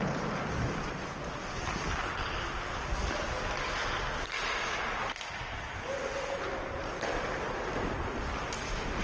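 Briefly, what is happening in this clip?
Ice hockey skate blades scraping and carving on rink ice close by, with several sharp clacks of sticks and puck.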